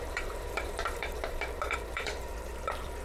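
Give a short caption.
A spoon scraping and clinking against a glass bowl as drained canned white beans are spooned into a pot: many short, irregular clinks, some ringing briefly, over a low sizzle from the pan.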